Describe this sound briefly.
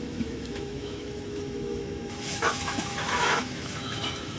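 A steel plate is slid off a hot iron griddle and set down.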